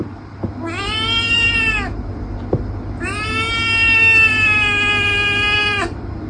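A kitten meowing: two long, drawn-out meows, the second about a second after the first and about twice as long, each rising slightly in pitch and then dropping at the end.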